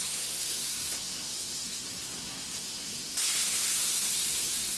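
Steady workshop hiss, which turns into a louder, sharper hiss of compressed air blowing about three and a half seconds in.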